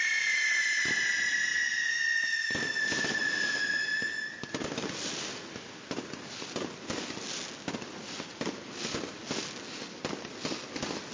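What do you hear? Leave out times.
Pirotecnia del Mediterráneo ground fireworks burning: a steady hiss of spark fountains.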